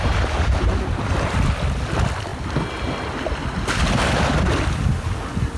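Small sea waves lapping and washing onto the beach, one wash swelling up about four seconds in, with wind buffeting the microphone.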